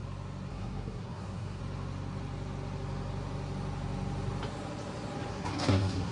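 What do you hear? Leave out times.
JCB 3DX backhoe loader's diesel engine running under load as the backhoe arm digs and swings, heard from the operator's seat.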